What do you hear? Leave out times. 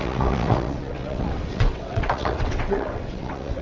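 Foosball in play: sharp plastic clacks of the ball being struck by the table's figures and the rods knocking, about half a dozen hits.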